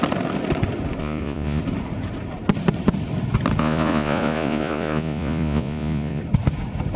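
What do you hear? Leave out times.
Aerial fireworks display firing a dense, continuous barrage of shell bursts and crackling stars, the bangs following one another too fast to count.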